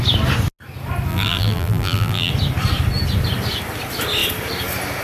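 Two dogs play-wrestling on grass, with birds chirping in short, high calls over a steady low rumble. The sound cuts out completely for an instant about half a second in.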